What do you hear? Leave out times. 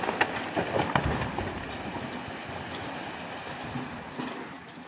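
Rock and soil pushed off a clifftop by an excavator, pouring down the rock face into water: a loud, continuous clatter of falling rubble with many sharp knocks.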